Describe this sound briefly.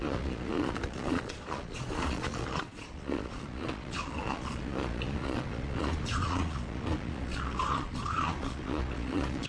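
Crushed ice being bitten and crunched between the teeth: dense, crisp, loud crunches.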